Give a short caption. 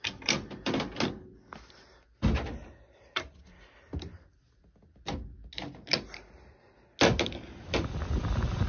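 Irregular sharp knocks, clicks and thunks with rustling between them, from hands working at an air handler's sheet-metal cabinet and drain pan.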